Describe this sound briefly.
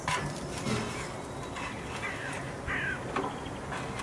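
Scattered metal clinks and knocks as a rusty rear brake caliper is worked loose and lifted off its disc.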